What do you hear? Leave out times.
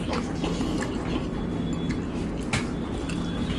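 Fingers squishing rice and curry together on a steel plate, with a few light clicks against the metal, over a steady low hum.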